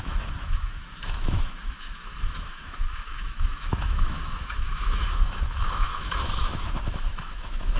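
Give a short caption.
Skis scraping and chattering over crunchy, hard-packed snow on a downhill run.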